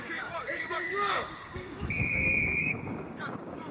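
Referee's whistle blown twice over players' shouts: a shorter, fainter blast just under a second in, then a louder, longer blast about two seconds in.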